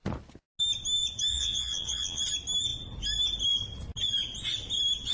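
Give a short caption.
A small rodent caught by a cat gives high-pitched distress squeals, almost unbroken and wavering in pitch, over a low rumbling noise.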